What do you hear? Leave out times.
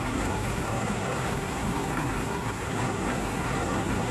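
Four Suzuki 200 hp outboard motors running steadily at cruising speed, a continuous engine drone with the rush of the boat's wake.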